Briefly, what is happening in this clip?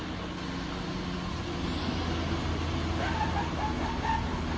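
Heavy truck's diesel engine labouring in low gear as the truck pulls a tanker around a steep hairpin, its engine note steady and low with pitch changes several times as it works through the bend.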